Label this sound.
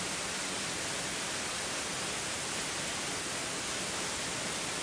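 waterfall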